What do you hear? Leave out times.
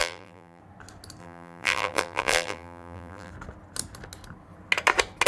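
Metal clicks and clacks from the mechanism of an old submachine gun being handled and worked by hand: a string of sharp single and doubled clicks at uneven intervals, over a faint steady hum.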